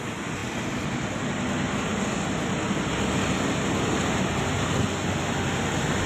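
Road traffic passing close by: a truck and motorcycles going by, a steady rush of engines and tyres that grows slowly louder, with a deeper rumble near the end as a vehicle passes alongside.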